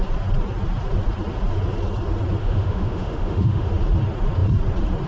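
Simulated MAN truck engine running steadily while under way, a deep low drone with an even hiss of road noise above it, as rendered by a truck-driving simulator game.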